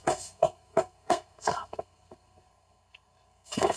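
A run of short sharp clicks, about three a second, fading out within the first two seconds. After a pause, a plastic gummy-candy bag crinkles as it is handled near the end.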